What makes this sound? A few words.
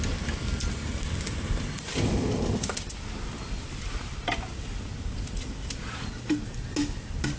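knocking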